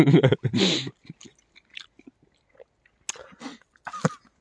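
Someone chewing a mouthful of grilled sausage close to the microphone: scattered soft, wet chewing and mouth clicks after a brief spoken word at the start.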